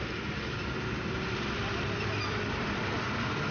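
Diesel engines of a John Deere 6130R and a Zetor Forterra tractor running under load as they pull away hauling loaded two-ton trailers. The engine note climbs a little and grows gradually louder.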